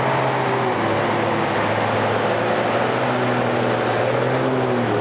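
First-generation Dodge Ram's 12-valve Cummins turbo-diesel inline-six running hard under load as the truck pulls through mud, blowing black smoke. A loud, steady engine drone that holds nearly the same pitch throughout.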